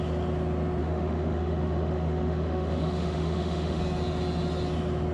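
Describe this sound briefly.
Vermeer S800TX mini skid steer engine running steadily while pulling a tree over by a rope tied to its attachment.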